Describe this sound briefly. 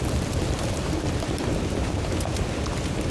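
Pasta boiling hard in water in a cast-iron Dutch oven over a wood fire: a steady bubbling hiss with scattered sharp crackles.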